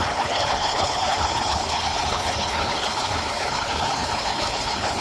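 Model freight train rolling along the layout's track, a steady rolling noise of the wagons' small wheels on the rails, with faint clicking.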